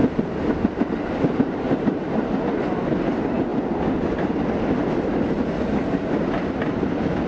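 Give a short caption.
Two Pullman-Standard R46 subway trains running through the station, a steady rumble of wheels on rail with a dense clickety-clack over the rail joints.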